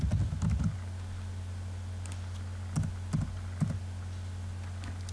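Computer keyboard typing: a quick run of keystrokes for about the first second, then three separate keystrokes a few seconds in, over a steady low hum.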